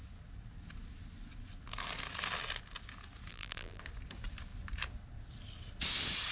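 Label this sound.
spray gun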